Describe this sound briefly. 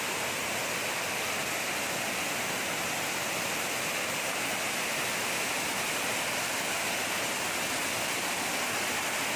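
Waterfall and the rapids below it rushing steadily over rocks, a loud, even wash of water noise that does not change.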